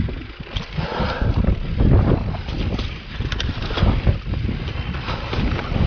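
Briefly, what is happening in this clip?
Mountain bike rolling fast down bumpy slickrock: wind buffets the camera microphone, and tyres on rock and the bike's chain and frame clatter in frequent knocks.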